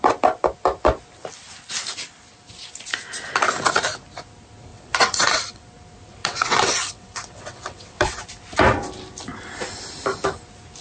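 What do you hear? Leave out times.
Handling noises from acrylic paint pouring.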